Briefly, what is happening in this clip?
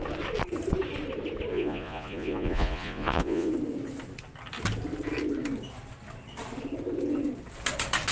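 Domestic pigeons cooing over and over.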